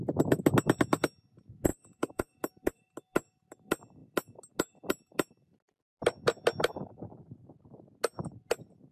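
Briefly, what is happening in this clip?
Hammer blows on a metal drift seating a wheel bearing into a minibike wheel hub.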